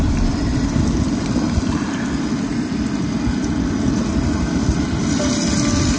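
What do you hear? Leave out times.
Hot oil sizzling steadily in a frying pan on a propane camp stove as crappie fillets fry.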